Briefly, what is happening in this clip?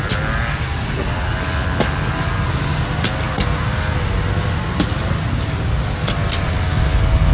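Rural ambience.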